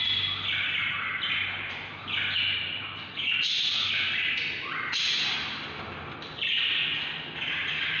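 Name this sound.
budgie chick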